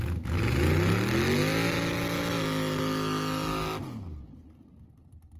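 Pickup truck engine revved hard while spinning its rear tyres on dirt. The pitch climbs for about two seconds, holds at high revs, then drops away about four seconds in.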